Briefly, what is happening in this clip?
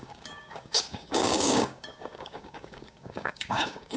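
A person slurping slippery rice noodles from a bowl of luosifen soup, three long slurps.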